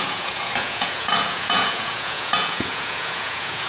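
Tomato-onion masala sizzling steadily in a kadhai while mashed boiled potato is tipped in off a steel plate, with about six sharp metal clinks of the plate against the pan.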